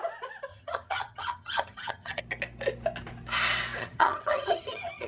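A woman laughing hard behind her hands, in quick breathy bursts with a gasp about three and a half seconds in.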